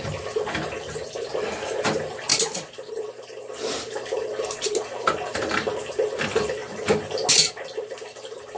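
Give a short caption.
Water running steadily from a gas water heater being drained, with a few sharp clicks and knocks as the gas control valve is turned and handled.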